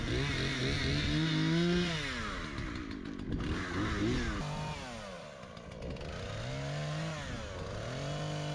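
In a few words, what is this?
chainsaw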